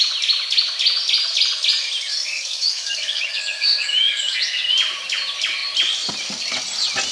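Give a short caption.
Many small birds chirping and twittering, a dense continuous chorus of short high calls.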